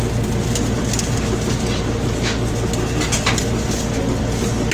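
Steady low hum with faint scattered ticks, and two sharp clicks close together near the end.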